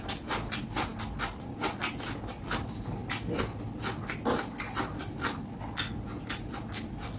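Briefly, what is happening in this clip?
Close-up chewing of fish curry and rice, with many irregular mouth clicks and smacks.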